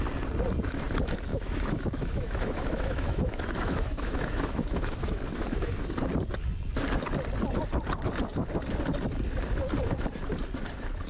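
Wind buffeting the microphone while riding fast on a bicycle, with rolling noise underneath; it eases briefly about seven seconds in.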